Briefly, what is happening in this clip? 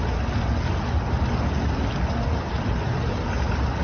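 Fountain jet splashing steadily into its pool, a continuous even rush of falling water over a steady low rumble.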